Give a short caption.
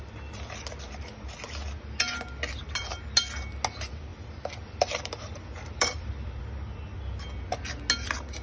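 Flat steel spatula scraping and clinking irregularly against a steel pot while stirring thick, cooking tomato masala, over a steady low hum.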